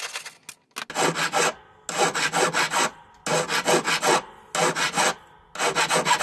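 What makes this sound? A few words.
jeweler's saw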